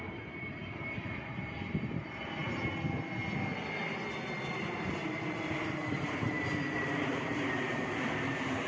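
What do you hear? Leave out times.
Jet engines of a Vistara Airbus A320neo-family airliner on landing approach, growing steadily louder as it comes closer.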